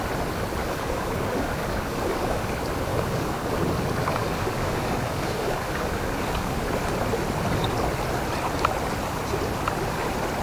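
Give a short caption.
River water running steadily over a shallow stretch.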